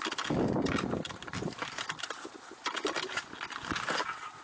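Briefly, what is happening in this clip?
Gloved hands fitting the plastic body and trim panels back onto a motorcycle: a run of light plastic clicks, taps and rustling.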